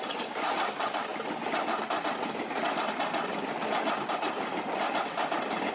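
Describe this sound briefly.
Express train passenger coaches rushing past at speed, wheels clattering rapidly over the rail joints.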